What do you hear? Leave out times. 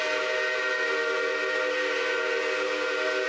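Steam locomotive's chime whistle blowing two long blasts of several notes at once.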